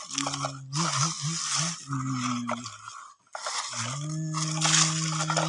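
Dry leaves and twigs crunching and scraping under a plastic toy bulldozer blade pushed by hand, over a hummed engine noise made by mouth. The hum wavers in pitch for a couple of seconds, stops briefly about halfway through, then resumes steady.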